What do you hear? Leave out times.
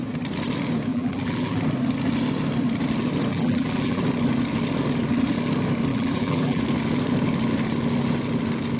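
Supercharged engine of a mini rod pulling tractor running at full throttle under load, its pitch wavering as it pulls.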